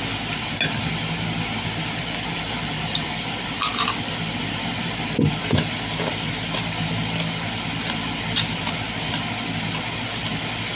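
Someone chewing papaya with mouth sounds, a few sharp clicks, and a dull thump about halfway through, over a steady low hum.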